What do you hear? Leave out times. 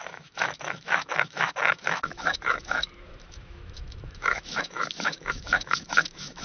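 Stone roller scraping back and forth on a flat grinding stone, crushing wet coriander seeds into paste.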